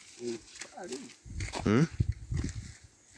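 A person's voice: short bits of quiet speech, then a louder rising vocal sound about halfway through.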